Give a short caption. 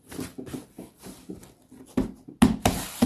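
Clear plastic bag crinkling and rustling in irregular bursts as a piece of dough is pulled out of it and handled on a table, with a couple of dull knocks.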